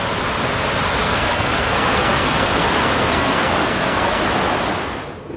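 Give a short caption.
Mountain creek in spate, whitewater rushing over rocks and logjams.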